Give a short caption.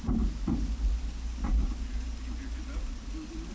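Toyota FJ Cruiser's 4.0-litre V6 running at a low, steady rumble as it crawls over rocks. Sharp knocks and clunks from the body and suspension come at intervals as it rides over the rocks.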